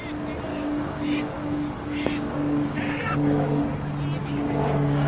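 Open-air ambience on a playing field: distant voices and a low steady droning hum that comes and goes, with a few short high chirps in the first half. A single sharp click sounds just before the middle.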